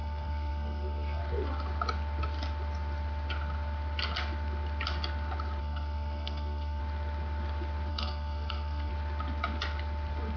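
Sheet of origami paper being handled, folded and creased by hand: irregular crisp ticks and crinkles, the sharpest about four and a half seconds in, over a steady low electrical hum.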